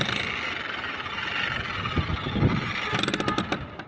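Electric demolition hammer chiselling a concrete roof slab, a rapid hammering that runs in spells: briefly at the start, then a lull, then again from about three seconds in.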